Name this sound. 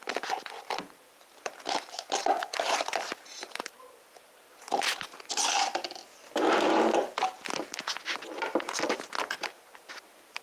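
rustling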